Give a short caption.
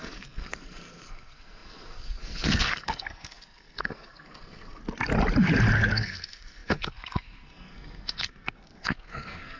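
Seawater sloshing, gurgling and splashing around an action camera as it dips under the surface and comes back out.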